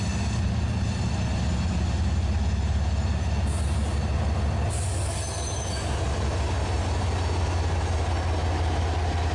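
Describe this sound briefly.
Freight cars rolling past on the rails with a steady low rumble and wheel noise.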